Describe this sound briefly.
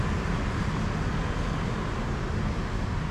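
Street traffic of cars and motor scooters: a steady rumble of engines and tyres.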